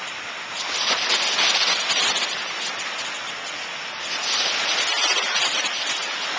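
Small waves lapping and washing onto the shore, a steady hiss that swells twice, about a second in and again toward the end.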